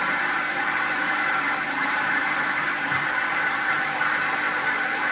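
Aquarium water trickling and bubbling steadily, with a faint low hum under it, as from the tank's filter running.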